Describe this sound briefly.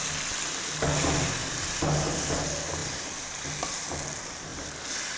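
Watery blended tomato masala sizzling in hot oil with fried chicken pieces in an aluminium pot.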